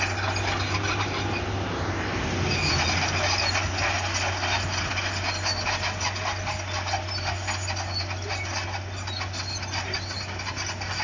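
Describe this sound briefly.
Diesel engine of heavy earthmoving machinery running and working, a steady low drone with a thin high whine over most of it.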